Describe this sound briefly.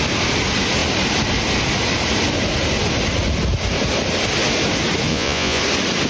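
Hurricane wind and heavy rain lashing trees.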